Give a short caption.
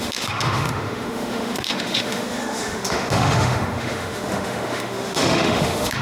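Volleyball rally.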